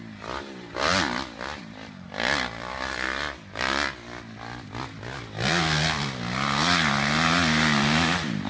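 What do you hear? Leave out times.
Motocross dirt bike engine revving on the track.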